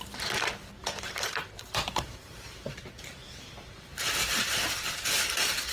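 A few sharp clicks and knocks of small items being handled, the loudest about one and a half seconds in. Then packaging rustles and crinkles from a little past halfway, with a short break near the end.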